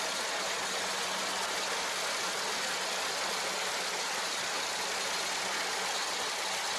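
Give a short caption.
Kubota combine harvester running steadily as it works through a rice field: a constant engine hum under the rush of its cutting and threshing machinery.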